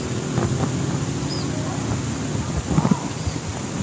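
Hands working potting soil in around bonsai roots in a plastic pot: soft rustling and scraping with a few light knocks, the clearest about three seconds in.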